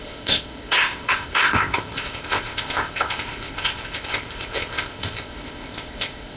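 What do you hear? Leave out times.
Irregular light clicks and taps of a small screwdriver backing two screws out of a laptop's metal hard-drive carrier.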